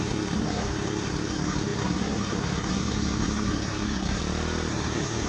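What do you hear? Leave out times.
Small petrol mini tiller's engine running steadily as its tines work the soil of a path.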